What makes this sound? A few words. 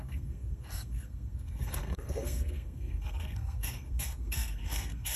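marker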